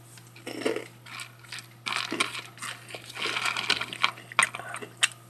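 A person chewing Hot Cheetos: crunching in irregular bursts, some sharp and loud, over a faint steady low hum.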